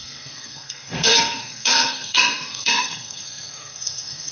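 A spoon stirring whole cinnamon and cloves as they fry lightly in hot ghee in a metal kadhai: four or five short scraping knocks against the pan over a faint sizzle.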